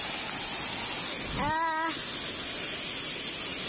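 Waterfall pouring, a loud, steady rush of falling water; a person's voice makes one short sound about one and a half seconds in.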